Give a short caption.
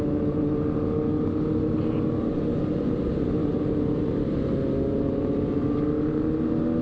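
Motorcycle engine running steadily at cruising speed, its pitch drifting slowly up and down.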